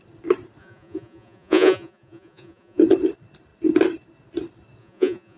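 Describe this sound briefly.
Close-up chewing of crunchy baked edible clay ('black star' clay).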